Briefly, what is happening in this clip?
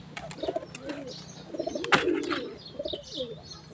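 A flock of domestic pigeons cooing on the ground.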